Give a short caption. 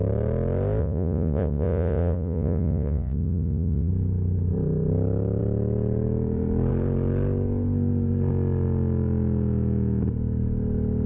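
Yamaha MT motorcycle engine, heard from the rider's seat.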